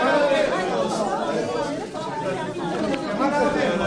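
Many people talking at once in a room: the overlapping chatter of a crowd of reporters.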